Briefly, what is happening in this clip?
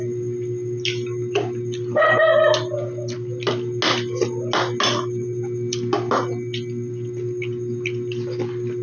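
Metal spoons clinking and tapping against ceramic bowls and plates and on balut shells.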